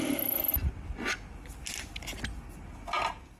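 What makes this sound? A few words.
rotary tool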